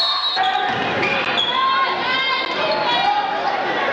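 A basketball bouncing on a hardwood gym floor during live play, with shouting voices from players and spectators in a large gym.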